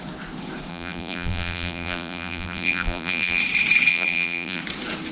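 Hunting dog whining at a rabbit burrow where it has found the rabbit, one long, steady, high-pitched whine lasting more than a second, about halfway through. Before it come light rustles of dry leaves underfoot.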